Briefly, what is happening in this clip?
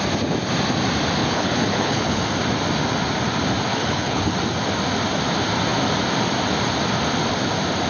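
Floodwater pouring through a dam's open spillway gates and crashing down the spillway face: a loud, steady rushing noise.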